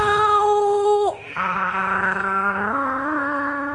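The karaoke backing track and a held sung note stop about a second in. A woman's voice then holds two long, steady notes, the second higher, with a gargling, howl-like sound.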